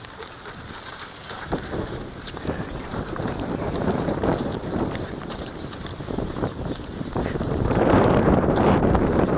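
Footsteps on a snow-covered path with wind noise on the action camera's microphone, the wind rising louder over the last two seconds.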